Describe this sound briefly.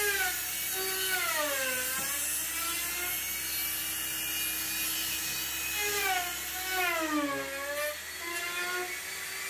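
Handheld trim router cutting plywood cabinet edges. Its motor whine keeps dropping in pitch and climbing back as the bit loads up in the cut and frees again.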